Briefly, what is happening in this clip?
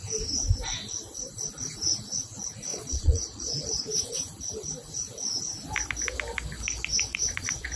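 Crickets chirping in a steady pulsing trill.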